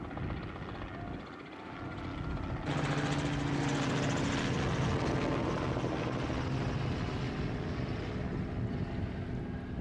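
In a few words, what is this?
engine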